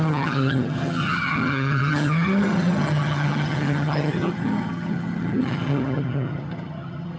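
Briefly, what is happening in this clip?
Škoda 130 rally car's four-cylinder engine revving hard on a special stage. Its pitch climbs and drops again and again through gear changes and lifts, and the tyres squeal.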